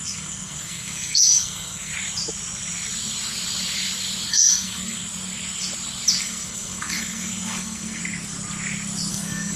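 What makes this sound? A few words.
bird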